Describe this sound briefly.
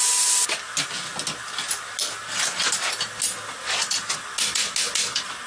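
Hammer blows on a hot steel buggy tire as it is driven down onto the wooden wheel's rim, in quick runs of sharp strikes, with the hiss of water and steam as the tire is cooled.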